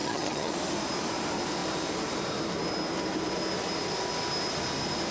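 Aircraft engines running in a steady, loud drone: an even rush of noise with a few thin, steady whines on top and no change in pitch or level.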